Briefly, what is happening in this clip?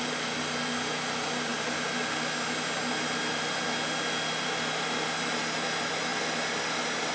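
Ninja countertop blender motor running loud and steady on its mix setting, blending a thick cake batter, with a steady whine over the motor noise.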